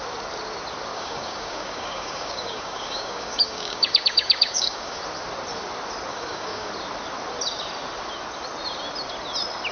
Manlleu, España - El Ter
El río Ter nace en Ulldeter a 2.480 metros de altitud al pie de un circo glaciar en la comarca pirenaica del Ripollés, Cataluña (España), muy cerca de la población de Setcases y, después de una longitud de poco más de 200 km, desemboca en el Mar Mediterráneo aguas abajo de Torroella
20 June 2012, 12:17